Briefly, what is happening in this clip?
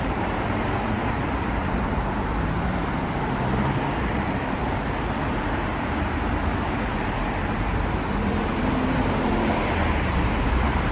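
City road traffic: cars passing over a steady wash of street noise.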